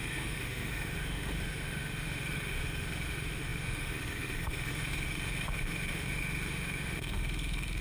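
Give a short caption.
TaoTao Coolster 125 ATV's small single-cylinder four-stroke engine running as it is ridden along a rough dirt trail.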